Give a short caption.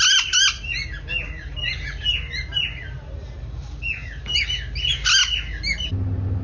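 A flock of parrots chattering continuously.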